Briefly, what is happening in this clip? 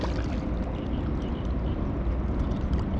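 Water lapping and gurgling against shoreline rocks, over a steady low rumble, with a few faint clicks.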